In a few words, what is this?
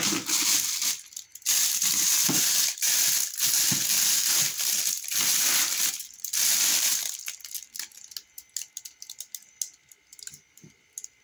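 plastic bag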